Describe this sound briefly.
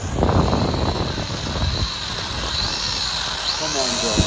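Small toy quadcopter's motors and propellers running on the grass without lifting off.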